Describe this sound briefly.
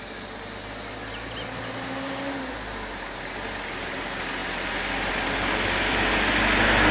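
Road traffic: vehicles moving slowly past.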